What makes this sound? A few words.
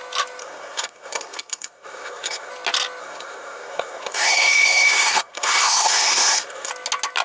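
power drill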